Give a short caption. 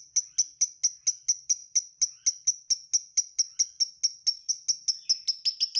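Lovebird giving a long 'ngekek'.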